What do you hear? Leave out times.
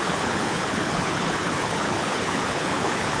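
Shallow mountain stream rushing over smooth bedrock slabs and small cascades: a steady, even rush of water.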